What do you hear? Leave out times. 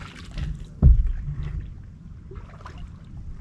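A small wooden fishing boat on the water, with a steady low rumble and several dull thumps.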